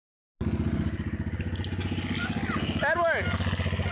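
Quad (ATV) engine idling steadily, starting abruptly about half a second in. A person's voice comes in briefly just after three seconds.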